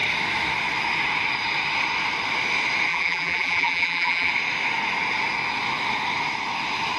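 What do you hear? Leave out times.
Eurofighter Typhoon jets taxiing, their EJ200 turbofan engines at low power making a steady high-pitched whine over a rumble.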